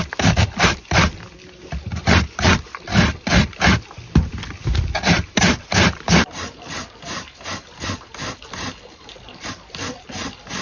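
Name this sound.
scraping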